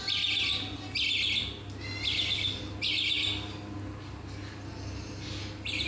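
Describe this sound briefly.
Budgerigars chirping.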